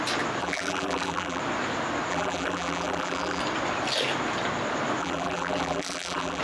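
Panipuri shells cracking as they are poked open with the thumb and crunched while being eaten: several short, crisp cracks at irregular moments over a steady background hiss.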